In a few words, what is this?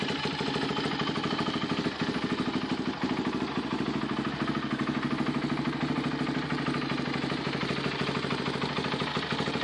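ATV engine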